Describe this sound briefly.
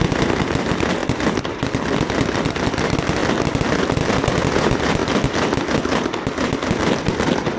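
Fireworks display: aerial fireworks launched one after another from the ground and bursting overhead. A dense, unbroken stream of bangs runs throughout.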